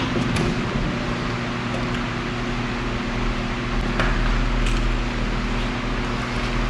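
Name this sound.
wood knocking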